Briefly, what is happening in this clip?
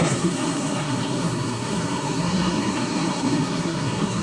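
Reef aquarium's pumps and circulating water: a steady low hum with a faint watery wash.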